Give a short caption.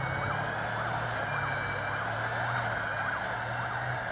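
Heavy vehicle engines running low and steady.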